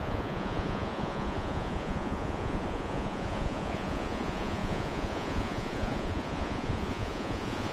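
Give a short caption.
Fast mountain river running over rocks in white-water rapids: a loud, steady rush of water.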